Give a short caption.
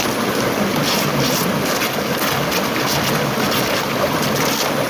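Steady rush of water from a river current, with the small electric motors of a mini RC speed boat whining faintly and high as the boat runs back in against the current.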